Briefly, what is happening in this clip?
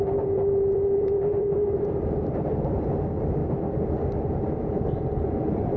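Sotetsu 9000 series electric train running, heard from inside the car: a steady rumble of wheels on rail under the whine of its Hitachi IGBT VVVF traction motors and right-angle cardan drive.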